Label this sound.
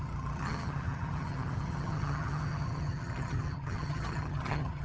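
tractor engine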